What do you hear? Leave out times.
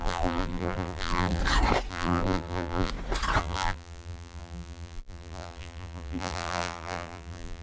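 Close-miked chewing of soft, powdery frozen ice: a run of quick, crisp crunches, bite after bite.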